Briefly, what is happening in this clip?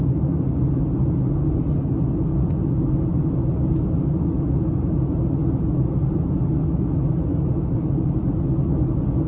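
Steady low rumble of engine and airflow noise inside the cabin of a Boeing 737-700, heard beside the wing and its CFM56-7B engine while the jet descends through cloud.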